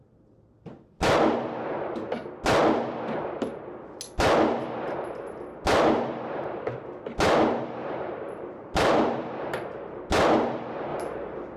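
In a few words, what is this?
pistol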